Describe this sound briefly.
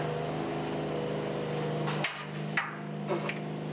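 Hand work on a pickup's fuel filter from underneath: scattered sharp clicks and metal knocks as the filter and its fittings are screwed into place, over a steady low hum.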